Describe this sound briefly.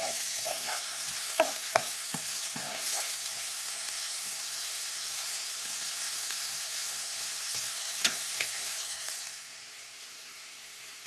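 Sliced onions sizzling in hot olive oil in a frying pan, a steady hiss broken by a few sharp taps of a utensil against the pan.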